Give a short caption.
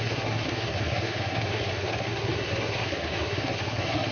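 A band sawmill running steadily, its blade cutting lengthwise through a large log: a constant, unbroken machine drone with a hiss of sawing over it.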